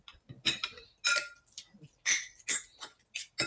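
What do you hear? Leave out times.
Metal serving utensils clinking and tapping against a bowl and plate as noodles are lifted and served: about a dozen sharp, irregular clicks, some with a short ring.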